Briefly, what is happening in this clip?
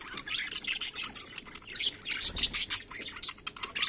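A flock of budgerigars chattering: a continuous, busy warble of rapid overlapping chirps and tweets from many birds at once.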